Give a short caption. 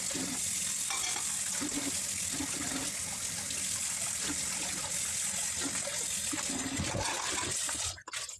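Kitchen tap running steadily into a sink while dishes are washed by hand, with a few sharp knocks of dishware.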